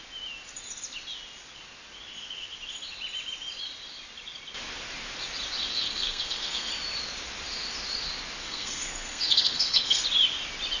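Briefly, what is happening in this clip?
Small birds chirping and twittering, many short high calls and quick rising and falling whistles coming and going.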